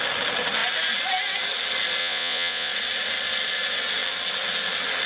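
Magic Bullet personal blender running at full speed, blending banana, protein powder and almond milk into a smoothie; the motor starts abruptly and stops suddenly shortly before the end.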